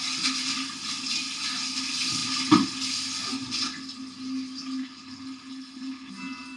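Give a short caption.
Cooked bulgur being scraped and stirred in a plastic mixing bowl.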